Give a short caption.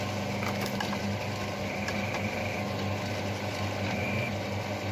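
The hydraulic pump of a homemade electric mini excavator hums steadily while a root-ripper attachment tears tree roots out of a stump.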